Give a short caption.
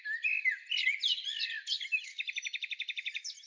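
Songbirds singing, several chirping and whistled phrases overlapping.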